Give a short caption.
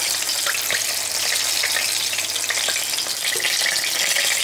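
Garfish fillets shallow-frying in extra virgin olive oil in a stainless steel frying pan.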